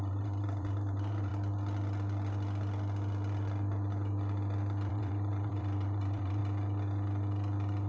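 Single-phase capacitor-run washing-machine wash motor, out of the machine and running unloaded, switching on at once and running with a loud, steady mains hum. It is being driven by the wash timer on the reversing (two-way) wash setting.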